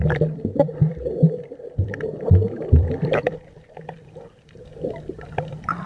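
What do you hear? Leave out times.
Underwater sound from a snorkeler's camera: muffled water gurgling and sloshing with irregular low thumps from swimmers' movements.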